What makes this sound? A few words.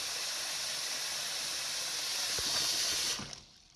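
water tap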